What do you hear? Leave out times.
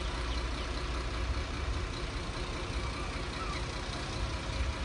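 Steady outdoor background rumble that swells and falls at the low end.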